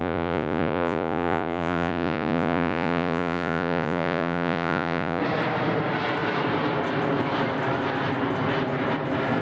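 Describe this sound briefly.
An aircraft flying low overhead.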